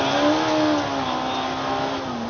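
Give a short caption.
The Cosworth BDA twin-cam four-cylinder engine of a Ford Escort RS 2000 rally car, hard on the throttle on a gravel stage, heard from inside the cabin. The revs keep rising and falling with lifts and gear changes, over steady tyre and gravel noise.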